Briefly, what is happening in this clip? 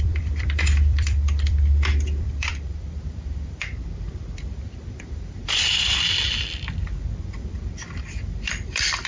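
Diecast metal model cars and their packaging being handled: irregular small clicks and taps.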